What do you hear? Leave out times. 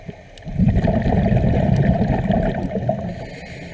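A scuba diver breathing underwater: a faint hiss of inhaling through the regulator.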